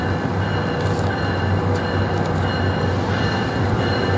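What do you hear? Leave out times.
Approaching commuter train running with a steady low hum that slowly grows louder.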